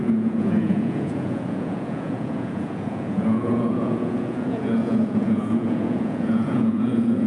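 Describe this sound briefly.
A man's speech amplified through public-address loudspeakers, loud and continuous with short pauses between phrases.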